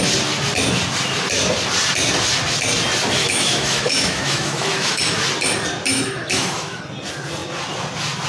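A cloth wiping chalk off a blackboard: about a dozen quick swipes, one every half to two-thirds of a second, each with a brush and slap against the board. The swipes stop about six seconds in.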